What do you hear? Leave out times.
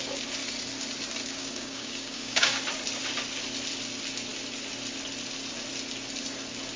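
Steady sizzle of French toast slices frying in butter in a nonstick pan as they are turned with tongs.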